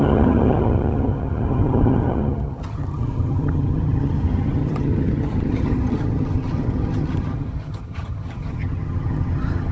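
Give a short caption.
Bajaj Pulsar 220F single-cylinder motorcycle engine running at a standstill, its pitch rising and falling a few times with the throttle.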